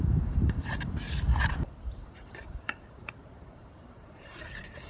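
Metal fork scraping and stirring melted white chocolate against the sides of a small non-stick saucepan. There is a low rumble through the first two seconds and a sharp click about three seconds in.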